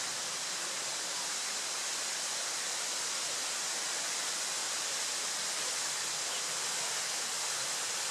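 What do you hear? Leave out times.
Glencar Waterfall, a tall single drop plunging into a rock pool: a steady, even rush of falling water, growing slowly a little louder.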